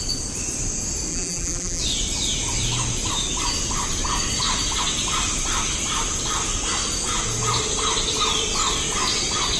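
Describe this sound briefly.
Tropical rainforest ambience.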